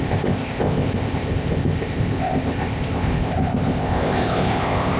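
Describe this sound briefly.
A moving express train heard from an open coach doorway: steady loud running noise of wheels on rail.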